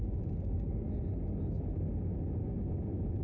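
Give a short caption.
Airliner jet engine noise heard from inside the cabin while on the ground.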